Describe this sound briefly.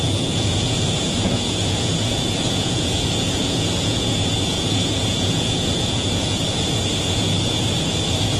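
F/A-18 jet engines running steadily, heard from inside the cockpit in flight just after a catapult launch from a carrier: a constant rumble with a steady high-pitched whine over it.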